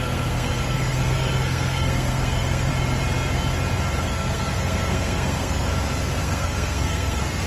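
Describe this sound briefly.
Steady airport ramp machinery noise.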